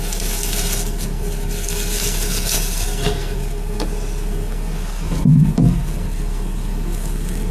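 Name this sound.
paper rustling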